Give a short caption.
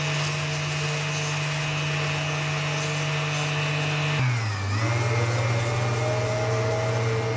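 Hand-held rotary sander running and sanding a cured carbon-fibre laminate patch on a bike frame flat, its motor tone over the hiss of the abrasive.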